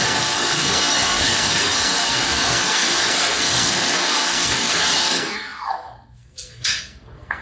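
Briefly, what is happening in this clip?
Pressure washer rinsing soap off a truck panel: a steady hiss of high-pressure spray over the pump's motor hum.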